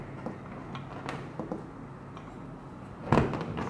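Handling noises of a metal 24 V stop solenoid: scattered light clicks and taps, then one louder knock about three seconds in as it is set down on the table.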